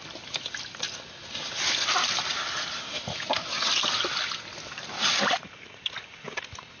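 Water sloshing and splashing in a shallow muddy pool as a hand rummages in a crevice under a rock, feeling for crabs, with a sharp knock about a second in. The splashing lasts about four seconds, then stops suddenly, leaving only a few small clicks.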